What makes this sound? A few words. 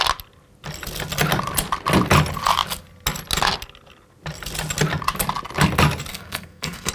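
reloading press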